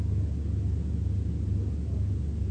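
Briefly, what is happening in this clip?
Steady low hum of room background noise, with no other distinct event.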